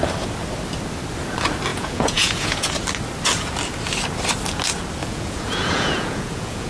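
Trading cards being handled and set down on a tabletop: a run of light clicks and taps, then a soft swish near the end.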